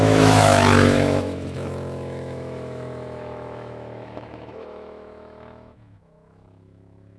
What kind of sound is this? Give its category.
Sound effects > Vehicles